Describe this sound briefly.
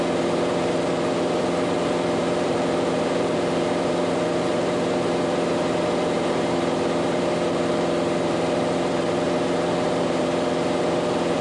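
Mooney M20J's four-cylinder Lycoming IO-360 engine and propeller droning steadily in cruise flight, heard from inside the cabin.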